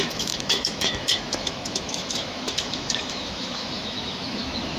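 Drink can rolling down a gravelly, stony slope: a sharp knock as it is let go, then a run of irregular clicks and rattles as it bounces over stones, thinning out and stopping after about three seconds.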